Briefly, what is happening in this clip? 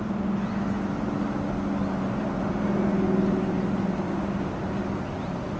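Diesel locomotive engines droning in the distance: a steady low hum.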